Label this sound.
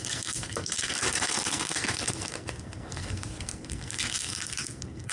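card packs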